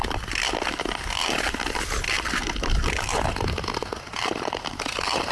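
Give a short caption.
Ice skate blades scraping and gliding over natural lake ice: a continuous scratchy hiss made of many short strokes.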